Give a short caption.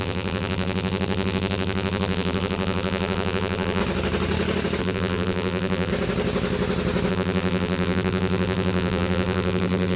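Nitro Funny Car's supercharged Hemi engine running a pit warm-up at a steady, loud idle.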